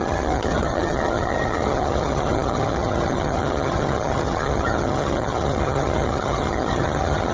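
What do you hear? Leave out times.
Steady background noise, a low hum under an even hiss.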